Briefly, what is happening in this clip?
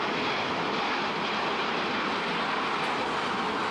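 Airbus A350's Rolls-Royce Trent XWB turbofans running at takeoff power as the airliner climbs out, a loud steady rush with a faint whine that slowly drops in pitch.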